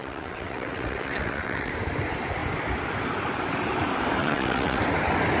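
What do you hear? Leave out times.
Road traffic noise.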